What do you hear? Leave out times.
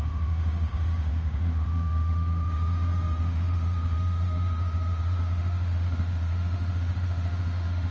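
Messerschmitt Me 262's Junkers Jumo 004 axial-flow turbojet running up on the ground.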